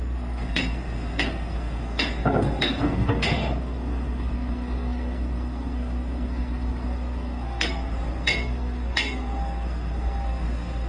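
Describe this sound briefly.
A heavy diesel engine idling steadily, with a scattering of sharp metallic clanks and knocks.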